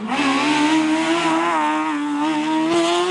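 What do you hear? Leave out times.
Slalom race car engines driven hard through the bends, the pitch climbing and dropping with each gear change. The first car's note falls and fades as it drives off.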